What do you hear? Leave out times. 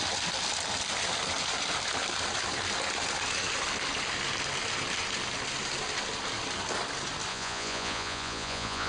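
Water jetting from a spout and splashing into a pond.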